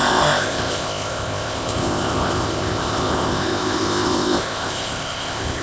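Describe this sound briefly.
Honda motorcycle engine pulling away and accelerating, its pitch rising.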